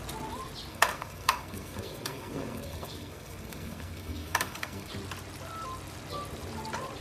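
Chunks of chayote dropped by hand into a pot of simmering chicken, with three sharp knocks as pieces hit the pot, about a second in, half a second later, and around four and a half seconds in, over a steady sizzle from the pot.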